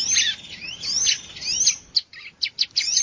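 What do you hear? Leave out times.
Bird-lure recording of small songbirds, a bar-winged prinia (ciblek) and a sunbird (kolibri), giving rapid, overlapping high chirps and trills with only brief pauses. This is a lure call played to draw small birds in.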